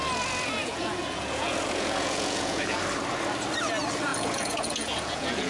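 Distant steady drone of a Hawker Hurricane's Rolls-Royce Merlin V12 engine as the aircraft flies its display, with people's voices talking over it.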